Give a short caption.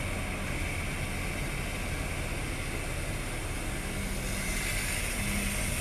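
Heavy construction machinery running steadily: the diesel engines of a tracked excavator and a road roller, with a low, even drone.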